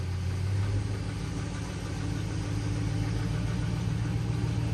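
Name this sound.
truck engine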